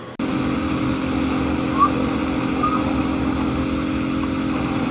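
Steady low hum and background noise of a recorded phone call, heard as narrow telephone-quality sound, with two faint short chirps about two and three seconds in.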